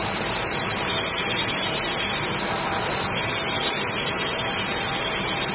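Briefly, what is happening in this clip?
100 W laser cleaning machine ablating paint from a wooden block: a steady high-pitched hiss as the scan line sweeps the wood, with a few short dips in level.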